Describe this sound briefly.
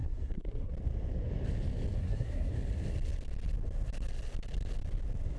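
Loud, steady wind rumble buffeting the microphone at downhill skateboarding speed, mixed with the roar of wheels rolling on asphalt.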